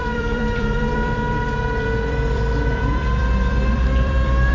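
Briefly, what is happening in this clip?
Glass-bottom tour boat's motor running with a steady whine over a low rumble.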